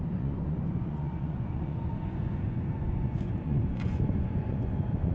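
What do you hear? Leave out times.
Jet airliner engines running as planes move about the airfield: a steady low rumble with a faint steady hum over it.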